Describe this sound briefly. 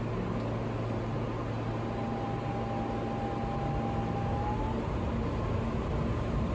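R160B subway car with Siemens propulsion: a steady hum and rumble.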